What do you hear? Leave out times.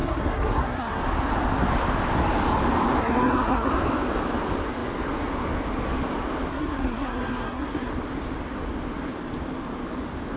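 Steady rush of a bicycle ride on a city street: wind buffeting the microphone over the hum of tyres on asphalt and city traffic.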